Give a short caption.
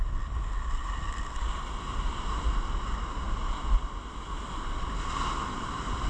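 Surf breaking and washing up the beach, with wind rumbling on the microphone.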